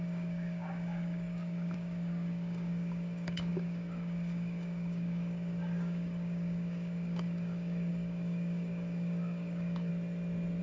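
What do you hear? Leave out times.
A steady low hum with a slight wavering in loudness.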